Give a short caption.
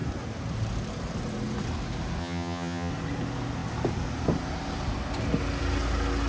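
A car running slowly on a street.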